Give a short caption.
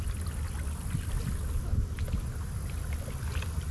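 Wind buffeting the microphone as a low steady rumble. Over it come faint, scattered splashes and drips of kayak paddles dipping into the water.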